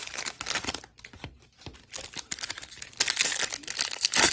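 Foil trading-card pack wrappers crinkling as they are handled, quieter for a moment about a second in, then crinkling more loudly again in the last second and a half.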